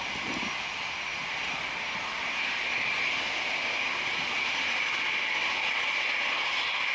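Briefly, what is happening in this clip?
Boeing 737-800's CFM56-7B turbofan engines at takeoff thrust during the takeoff roll: a steady jet roar with a strong whining hiss.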